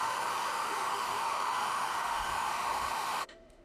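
Hand-held hair dryer blowing at a steady speed, switched off suddenly about three and a half seconds in.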